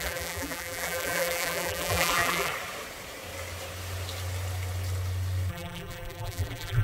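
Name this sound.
pouring water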